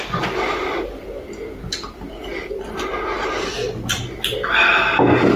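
Two men quietly sipping whisky from glass tumblers: a few faint clicks of the glasses and soft breathing, with a short exhale about five seconds in.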